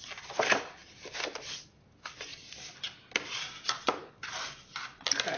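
Sheet of cardstock being folded along its score lines and pressed flat by hand on a cutting mat: a run of irregular papery rustles and scrapes, with a short pause about one and a half seconds in.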